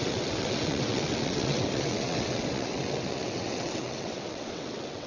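Ocean surf washing in over a shore of rounded boulders, a wave surging louder up to about one and a half seconds in and then easing off.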